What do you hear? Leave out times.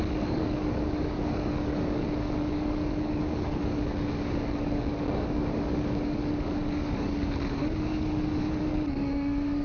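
Kawasaki ZX-25R's 250 cc inline-four engine running at a steady high pitch while riding.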